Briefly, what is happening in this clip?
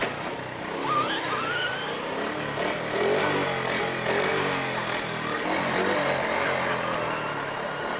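Small engine of a child's quad bike running with short rising revs.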